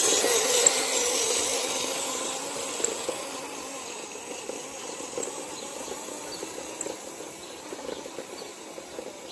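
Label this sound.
RC truck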